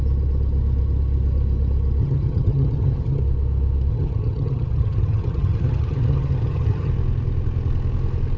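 Single-engine light aircraft's piston engine and propeller running steadily while taxiing, heard from inside the cockpit. About halfway through, the engine note steps up a little higher.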